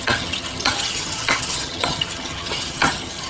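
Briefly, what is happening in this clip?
Stir-frying eggplant and chili paste in a stainless steel wok: a steady sizzle of frying.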